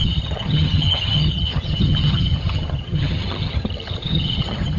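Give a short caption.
Footsteps on a paved lane and low bumping rumble on a body-worn camera microphone while walking, with a faint steady high-pitched tone running behind.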